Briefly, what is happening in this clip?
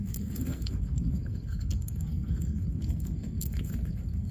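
Fingers squeezing and picking through the wet flesh of an opened freshwater pearl mussel to press out pearls: soft squelching with scattered sharp clicks, over a steady low rumble.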